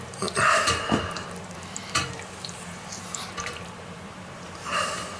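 Spatula stirring a soft chocolate and butter mixture in a stainless steel bowl: quiet wet squelching and scraping against the metal, with a few louder swishes and a small click.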